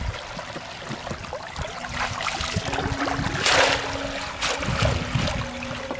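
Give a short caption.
Muddy water trickling steadily through a small channel cut in a rice-paddy bank, with a few sharp splashes and knocks.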